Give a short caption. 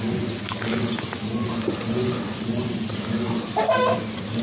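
Chickens clucking quietly in the background.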